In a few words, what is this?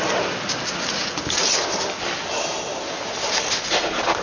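stirring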